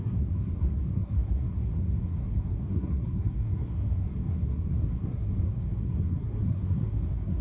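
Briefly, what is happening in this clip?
Steady low rumble of jet engine and airflow noise inside the cabin of a Boeing 777-200 descending on final approach with its flaps extended.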